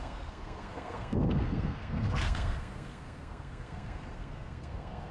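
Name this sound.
wind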